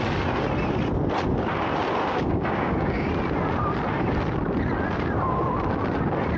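Steady, loud wind rush buffeting an action camera's microphone as a skier descends fast through powder snow.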